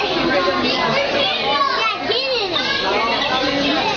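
Many children's voices talking and calling out at once, high-pitched and overlapping, with no single speaker standing out.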